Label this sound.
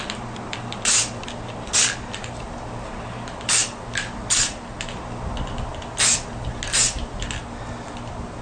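spray paint can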